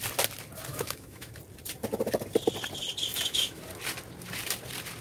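Scattered rustling, crackling and light knocks of dry, fibrous sugar palm trunk and fronds as a man climbs the tree, with a quick run of sharp clicks about two seconds in. A short high chirping sound follows about a second later.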